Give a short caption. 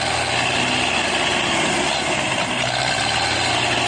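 Diesel engines of two Belarus (MTZ) tractors working hard under heavy load, hauling a loaded trolley through mud.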